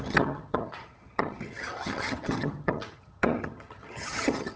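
Veritas cabinet scraper pushed across a wooden board in several short strokes, its blade scraping off thin curls of wood. Each stroke starts with a sharp tap as the tool is set down.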